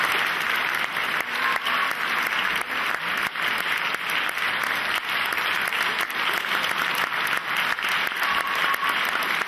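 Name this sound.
audience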